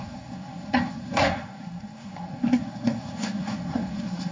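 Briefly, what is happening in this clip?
Kitchen utensils and containers being handled and set down.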